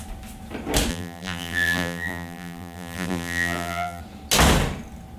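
A wooden panel door opening with a few short squeaks, then shut with a loud knock about four seconds in.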